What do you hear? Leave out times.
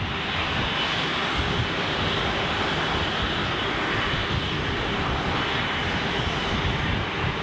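Airbus A330's two Rolls-Royce Trent 772B turbofans running at taxi power: a steady jet rumble and hiss with a faint high whine.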